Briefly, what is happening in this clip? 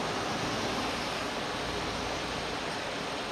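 Highway coach's diesel engine idling steadily at the stop.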